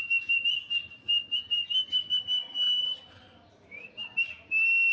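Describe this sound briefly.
Caged parakeets calling.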